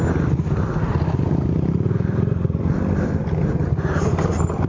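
Small pit bike engine running at low, steady revs while being ridden, heard close up from the bike itself.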